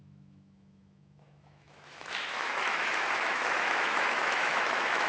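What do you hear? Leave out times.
The last low notes of an orchestra's final chord die away into a short hush.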